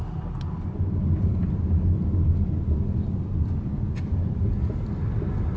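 Steady low rumble of a car driving, heard from inside the cabin, growing a little louder after about a second and a half. Two faint ticks sound, about one second and four seconds in.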